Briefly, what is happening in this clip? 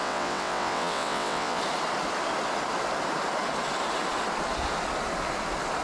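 Shallow river water running over stones, a steady rushing.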